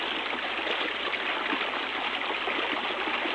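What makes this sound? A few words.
river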